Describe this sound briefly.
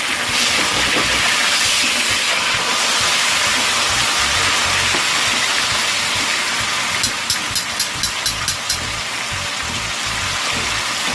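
Chuck roast sizzling as it sears in hot oil in a metal roasting pan, a steady hiss.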